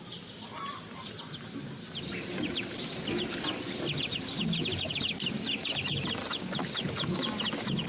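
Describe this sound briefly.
A group of ducklings peeping, many short high peeps in quick succession.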